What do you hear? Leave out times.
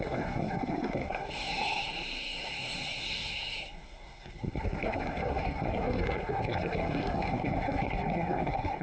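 Scuba diver breathing through a regulator underwater.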